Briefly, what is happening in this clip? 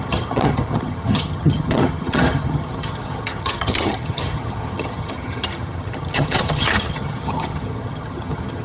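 Scattered clicks and knocks of someone moving about inside a car.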